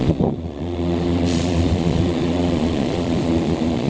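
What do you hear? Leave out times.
Nankai 7100 series electric train standing at the platform before departure, its on-board equipment giving a steady hum.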